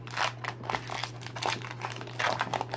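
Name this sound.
booster pack wrapper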